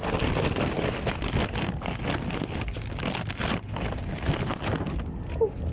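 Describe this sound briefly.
Plastic packaging crinkling as it is handled and unwrapped.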